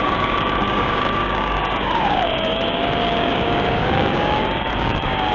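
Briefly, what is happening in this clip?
Racing quadcopter's Cobra 2204 2300kv motors spinning DALprop 5040 three-blade props, a loud whine that follows the throttle.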